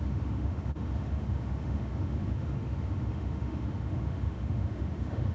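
Steady low rumble of a parked car idling, heard from inside the cabin.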